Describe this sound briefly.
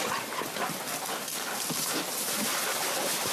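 Footfalls and rustling on a leaf-strewn dirt forest trail as Czechoslovakian wolfdogs run along it: an irregular run of light crunches and thuds.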